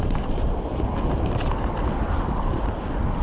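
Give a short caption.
Wind rushing over a handlebar-mounted camera's microphone on a road bicycle in motion, with tyre and road noise and frequent small clicks throughout.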